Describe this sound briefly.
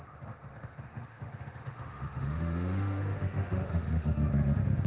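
DKW Munga 4's three-cylinder two-stroke engine revving up and down as the off-roader drives over rough gravel tracks, getting louder as it comes close.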